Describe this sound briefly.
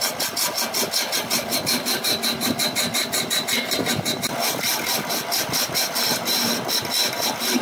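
Turning gouge cutting into a spinning wooden blank on a BURT wood lathe, the shavings coming off in a rapid, rhythmic scraping over the steady run of the lathe's motor.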